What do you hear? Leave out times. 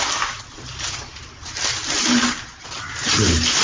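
Plastic wrapping rustling and crinkling in several bursts as a massage gun is handled and lifted out of its box.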